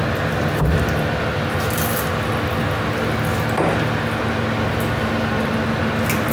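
Wet, slimy burbot being handled in a plastic fish crate: faint wet squishing, with two short knocks, one about a second in and one near the middle, over a steady low hum.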